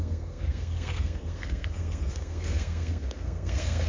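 Wind buffeting the microphone as a steady low rumble, with several short rustling noises from about a second in.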